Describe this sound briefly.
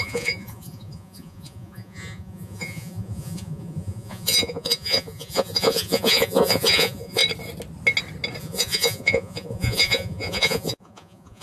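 A metal part being rattled and swirled inside a glass jar of diesel to clean it, clinking rapidly against the glass with a ringing tone.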